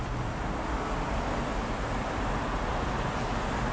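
Steady outdoor city ambience: a continuous, even rush of road traffic with a low rumble underneath.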